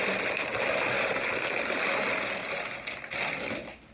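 Clear plastic packaging crinkling as it is handled, fading out near the end.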